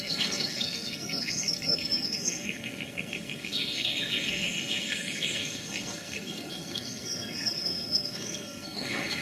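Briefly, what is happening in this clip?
Birds calling and insects chirping in bushland.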